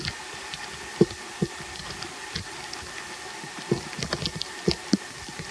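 Scattered short, irregular knocks and clicks, the loudest about a second and a quarter in and a cluster between three and a half and five seconds in, over a faint steady hiss with a thin high steady tone.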